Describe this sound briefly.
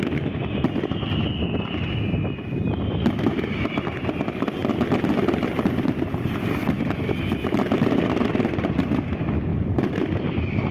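Fireworks display: aerial shells bursting in a constant run of bangs and crackling.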